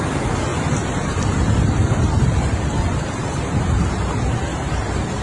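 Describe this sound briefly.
Floodwater rushing along a flooded street.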